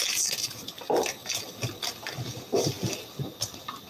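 Foil trading-card pack wrapper crinkling and rustling as it is opened by hand and the cards are pulled out, in irregular crackles with a few sharper clicks.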